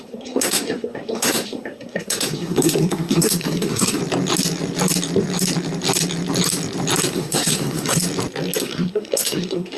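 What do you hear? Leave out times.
Hand-crank bench drill press being cranked.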